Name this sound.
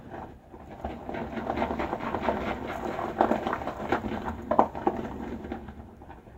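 shaving brush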